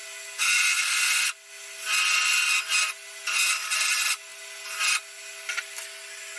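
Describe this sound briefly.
Benchtop wood lathe running with a steady hum while a turning gouge cuts a spinning wooden spindle, giving repeated stretches of loud scraping and shaving noise.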